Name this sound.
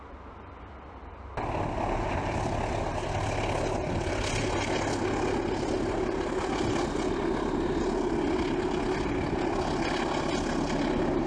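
train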